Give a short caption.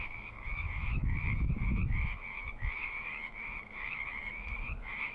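A chorus of Pacific chorus frogs calling, many overlapping short croaks repeating over and over.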